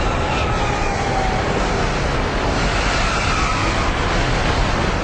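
Racing trucks' diesel engines running hard on the track, a loud, steady engine noise with faint engine tones that slide slowly in pitch.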